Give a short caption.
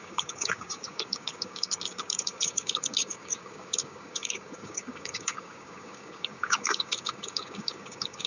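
Red fox chewing and crunching food, heard as faint, irregular clicks and crunches.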